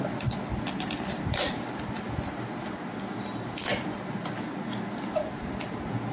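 Small cardboard box being opened by hand: light clicks and taps from the flaps and card tabs, with two louder short scrapes of card sliding against card about one and a half and four seconds in.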